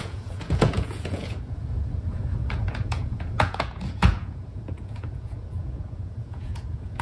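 Small plastic basket of toiletry bottles and tubes being handled and set down on a counter: scattered light clicks, knocks and rattles of plastic and bottles in short clusters, with a firmer knock about four seconds in.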